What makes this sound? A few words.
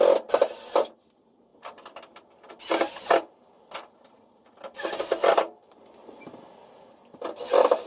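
electric screwdriver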